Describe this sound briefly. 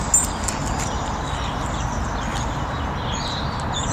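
Outdoor ambience.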